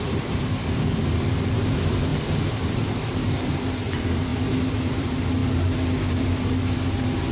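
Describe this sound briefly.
Glass passenger elevator car running steadily as it climbs, a low hum with a steady higher tone under a hiss.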